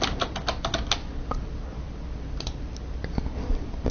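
Computer keyboard being typed on faintly, a quick run of about ten keystrokes in the first second. A few scattered clicks follow later.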